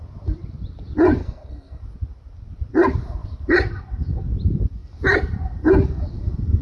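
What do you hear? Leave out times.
Livestock guardian dogs giving warning barks at a wolf: about a dozen short, sharp barks in irregular groups, starting with a quick run of four.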